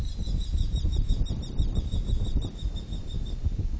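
Eurasian hobbies calling at the nest: a rapid run of high, repeated notes that fades out about three and a half seconds in, over a steady low rumble.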